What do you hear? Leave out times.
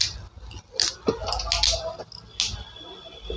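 Fresh cauliflower being snapped into florets by hand and trimmed with a knife over a steel plate.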